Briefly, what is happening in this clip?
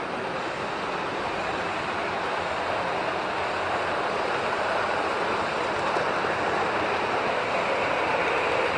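Model railway train running on track.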